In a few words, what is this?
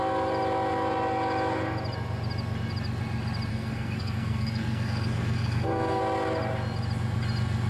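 freight train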